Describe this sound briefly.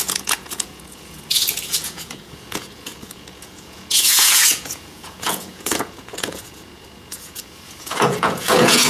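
Thin clear polycarbonate RC car body shell and its decal sheet being handled, crinkling and crackling in irregular bursts.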